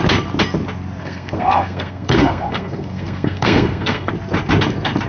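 Wrestlers grappling in a ring: a series of sharp slaps and thuds, about six in all, the loudest two roughly two and three and a half seconds in.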